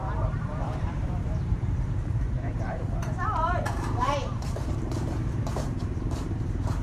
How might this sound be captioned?
Soundscapes > Urban
Chợ Mương Trâu Sáng - Market Morning
Sound in market Chợ Mương Trâu in morning. Record use iPhone 7 Plus 2024.11.27 06:24
sell, market, crowd, people